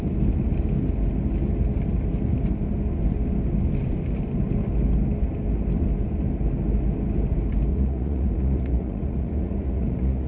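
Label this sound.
car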